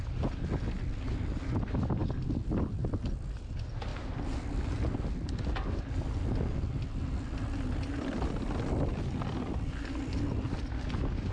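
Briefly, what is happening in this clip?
Wind buffeting the microphone of a camera riding on a mountain bike as it rolls down a dirt trail, a steady low rumble with scattered clicks and rattles from the bike over bumps.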